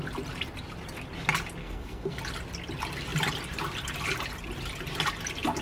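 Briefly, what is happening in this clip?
Fisher & Paykel Washsmart top-load washing machine agitating a load in water: irregular sloshing and splashing over a steady low motor hum.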